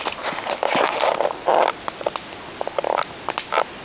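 Wood campfire crackling, with irregular sharp pops and snaps and a few short hissing rushes as the fire is stoked and flares up.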